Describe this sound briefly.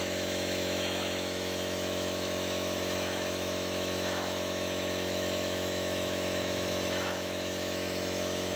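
A motor or engine running steadily at one constant speed, a loud even hum with a steady higher tone in it, and a few light knocks over the top.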